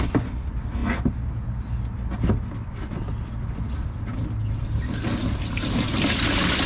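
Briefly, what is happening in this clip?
Engine coolant pouring from the loosened lower radiator hose and splashing into a drain pan.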